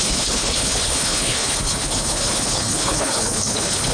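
Steady insect chorus, a high shrill trilling drone, over a low rumble.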